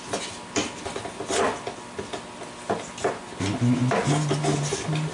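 Small tabletop tripod being handled on a wooden table: scattered clicks and light knocks as its legs and head are moved. From about two-thirds through, a low hum that steps between a few pitches runs underneath.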